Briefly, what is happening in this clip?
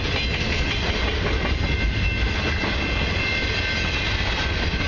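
Long freight train of double-stack intermodal cars and autoracks rolling past at a level crossing: a steady low rumble with wheel clatter over the rail joints. Several thin, steady high tones sit over it throughout.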